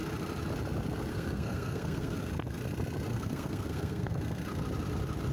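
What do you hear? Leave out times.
Motorcycle engine running while the bike is ridden along a dirt track, its pitch rising and falling with speed, over a steady rush of wind and road noise.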